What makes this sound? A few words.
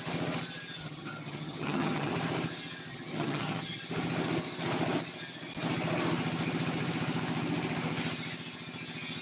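road roller engine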